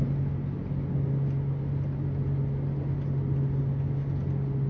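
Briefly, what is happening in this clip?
Inside the passenger saloon of a Class 175 diesel multiple unit: a steady low drone from its underfloor diesel engine and running gear, with a fainter steady whine above it and a few faint ticks.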